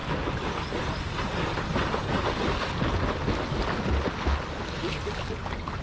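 Swimmers doing front crawl in a pool, water splashing and sloshing close to the microphone, with wind on the microphone and a few low bumps a little past the middle.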